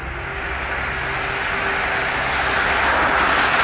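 A car approaching, its engine and road noise growing steadily louder as it draws close.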